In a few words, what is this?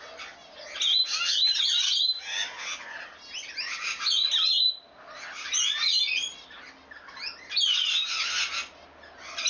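songbird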